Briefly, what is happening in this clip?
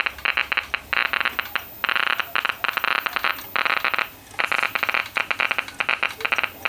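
Geiger counter clicking.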